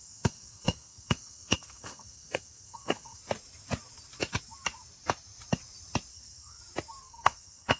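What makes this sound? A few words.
tool strikes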